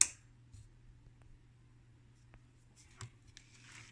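Handling of a small aluminium instrument box: one sharp click about a fifth of a second in, then faint scattered clicks and a soft rubbing as the box is tilted and turned on the bench.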